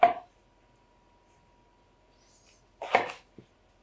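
Chef's knife slicing through a king oyster mushroom stem and knocking on a wooden cutting board: two sharp cuts about three seconds apart, with a faint tap after the second.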